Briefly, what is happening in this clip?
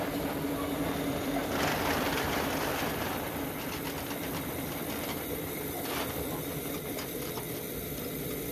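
Steady mechanical running noise of warehouse machinery.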